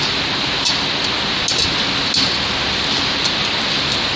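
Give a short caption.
Small metal parts and tools clicking and tapping against aluminium brackets and carbon-fibre frame plates during hand assembly.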